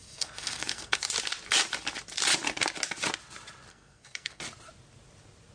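The wrapper of a trading-card pack crinkling as it is handled, dense for about three and a half seconds, then a few lighter rustles and ticks that die away.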